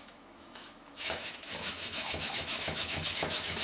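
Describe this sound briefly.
Bow drill with a shoelace bowstring: a pine spindle sawn back and forth in a pine fireboard, rubbing and rasping in quick strokes as friction builds heat in the smoking notch.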